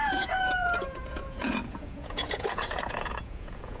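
A rooster crowing once, a long call that falls slightly in pitch, followed by a few faint scattered clicks.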